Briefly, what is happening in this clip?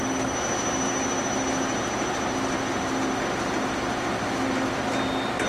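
Okuma LB25 CNC lathe spindle running at a steady speed, its 12-inch three-jaw power chuck spinning, giving an even whir with a steady high whine and a low pulsing hum.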